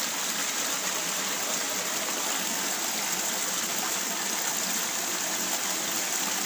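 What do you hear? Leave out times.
Water of a small stony stream running steadily, an even rushing hiss with no distinct splashes.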